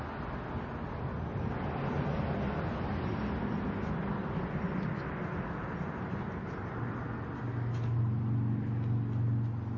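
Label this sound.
motorcycle engine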